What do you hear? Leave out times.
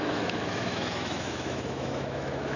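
Steady rushing outdoor noise, wind on the microphone mixed with road noise.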